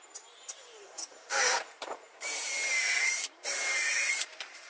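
Cordless drill working into a solid-wood board: a short burst, then two runs of about a second each with a steady motor whine, separated by a brief pause.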